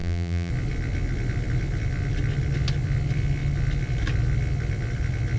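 Bagless vacuum cleaner running steadily, a low hum with a faint higher whine, as paper strips swirl in its clear canister. Two faint ticks, about three seconds in and again a second and a half later.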